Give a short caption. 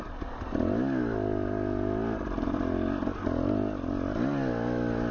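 Off-road dirt bike engine ridden over rough trail, the revs rising and falling as the throttle is opened and chopped again and again.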